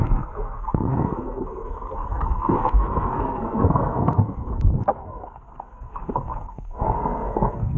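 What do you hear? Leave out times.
Muffled underwater water noise from a camera held below the surface while snorkelling: gurgling and rushing water that swells and fades irregularly as the swimmer moves.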